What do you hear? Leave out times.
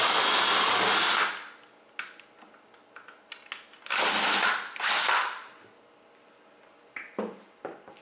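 Bosch 18 V cordless drill boring through an old hard drive's metal casing and platter.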